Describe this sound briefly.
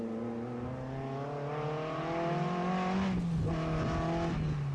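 Peugeot 206 RC rally car's four-cylinder engine revving hard on a gravel stage, its pitch climbing and dropping sharply again and again through gear changes and lifts as the car passes, over several edited passes.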